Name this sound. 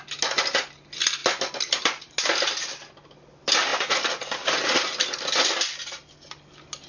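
plastic parts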